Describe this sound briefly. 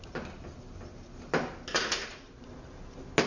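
Aluminium 5L40E transmission valve body parts knocked and set down on a steel workbench while being handled: a string of sharp clacks and clunks, about seven, with short pauses between.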